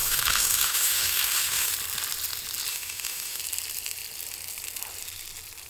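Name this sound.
frying fish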